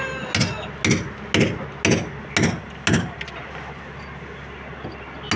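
Hammer blows on a brick wall: six sharp knocks about two a second, a pause, then another knock near the end. A rooster's crow is trailing off at the very start.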